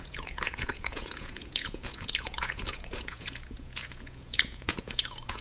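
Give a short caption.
Close-miked chewing of a mouthful of wafer ice cream cone.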